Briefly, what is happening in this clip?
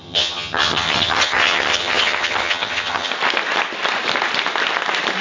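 Audience applauding: a few soft thumps in the quiet.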